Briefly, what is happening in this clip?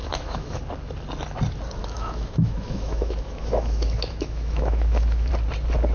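Close-miked chewing and biting of crispy fried chicken and rice, with many sharp crunching clicks.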